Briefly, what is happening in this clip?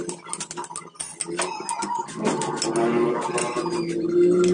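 Metal fork and spoon clicking and scraping against a ceramic plate while tossing instant noodles: a run of quick, irregular light clicks.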